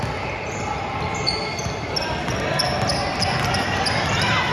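Basketball game sounds on a hardwood gym floor: sneakers squeaking in many short chirps and a ball bouncing as players run up the court, over a low hum of the gym.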